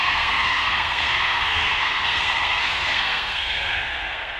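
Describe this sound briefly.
Intercités passenger coaches rolling past at speed on electrified main line.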